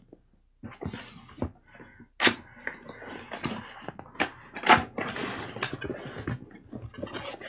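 Cardboard box being handled and opened: rustling and scraping of the cardboard, with a series of sharp taps and knocks, the loudest about two and a half seconds in and again about five seconds in.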